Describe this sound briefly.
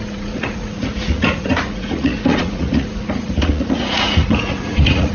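Irregular small clicks and knocks of a plastic PCB holder's clamps being adjusted and a small circuit board being fitted into them, with handling rustle and a faint steady hum underneath.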